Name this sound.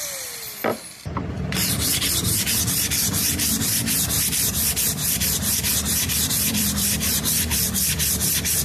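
sanding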